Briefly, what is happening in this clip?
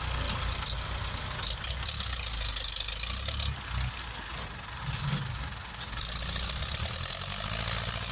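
Ford 6600 tractors' diesel engines working under load, revving up and down through loud upright exhaust stacks as they push earth with a front blade and drag a disc harrow.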